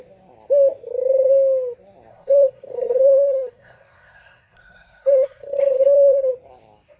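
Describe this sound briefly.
Barbary dove (puter) cooing steadily.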